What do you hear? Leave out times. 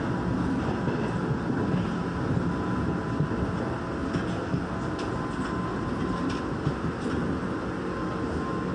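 Rheostat-controlled Seoul Line 1 electric train running at speed, heard from inside the passenger car. There is a steady rumble of wheels on rail under an even whine, with occasional clicks.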